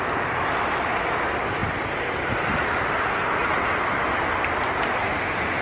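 Steady outdoor background rush with no distinct events, of the kind made by city traffic and a flowing river heard together.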